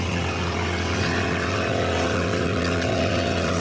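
Engine of a hose-fed power crop sprayer running steadily at a constant speed, pumping spray through the hose to the nozzle.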